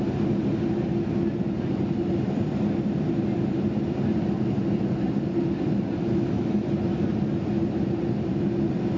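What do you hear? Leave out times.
Steady cabin drone of a four-engine Boeing 747-400 in flight, heard inside the cabin: engine and airflow noise with a low, even hum underneath.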